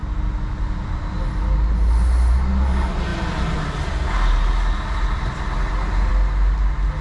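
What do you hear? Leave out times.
Car driving at town speed, heard from inside the cabin: a steady low engine and tyre rumble, with other traffic passing now and then as brief swells of hiss.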